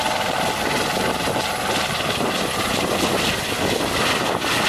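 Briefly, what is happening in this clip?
Eurocopter EC130 helicopter taking off and climbing away: rotor noise and turbine whine.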